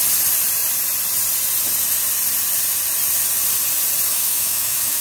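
Nook Mini espresso machine's steam wand opened and venting steam into a cloth wrapped round its tip: a steady, loud hiss that starts suddenly right at the beginning and holds.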